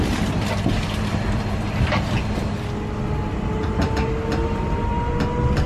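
Newag Impuls 2 (31WEba) electric multiple unit pulling away from a stop, heard from inside the passenger car: a steady low rumble, then about three seconds in the traction drive's whine starts and climbs steadily in pitch as the train accelerates, with scattered sharp clicks and knocks.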